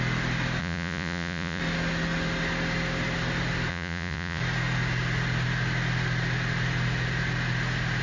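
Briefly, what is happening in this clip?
Steady drone of a Volute sludge screw press and the machinery around it running as it dewaters sludge. A low hum sits under a fainter, higher steady whine, with no breaks.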